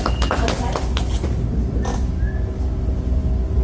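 A few people clapping briefly after a board break, the claps thinning out about a second in, leaving quiet room tone.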